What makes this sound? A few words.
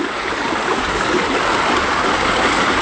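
waterfall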